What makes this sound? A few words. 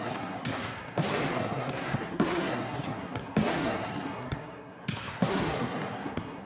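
fireworks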